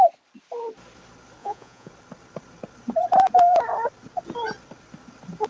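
A baby cooing and babbling: a short rising-and-falling coo at the start, a few small sounds, then a longer steady coo about three seconds in.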